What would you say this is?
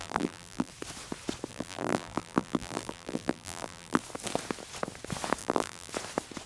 Sound effects > Human sounds and actions
Walking in fresh snow Recorded with Zoom H5 Studio and FEL Clippy microphone
foot, step